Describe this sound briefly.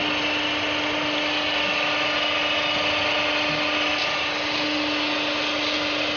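Ship's winch running with a steady hum as a thick mooring rope is worked on it, with a few faint clicks.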